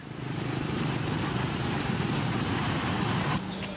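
Street traffic: a motor vehicle engine running close by over road noise, with a wavering low hum. A little before the end the sound drops abruptly to a quieter background with a steady low hum.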